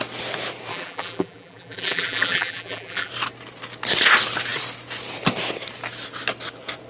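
Hardcover picture book being opened and its paper pages turned: quiet rustling and page swishes, the loudest swish a little past halfway.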